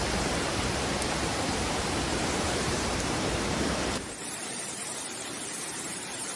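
Muddy floodwater rushing down a street, a loud steady rush of water. About two-thirds of the way through it cuts suddenly to a quieter rush of floodwater.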